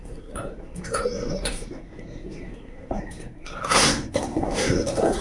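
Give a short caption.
Close-miked eating by hand: fingers squelching in egg curry.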